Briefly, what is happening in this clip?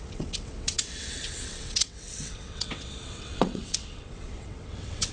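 Mahjong tiles clicking and clacking irregularly as players draw and discard on the table.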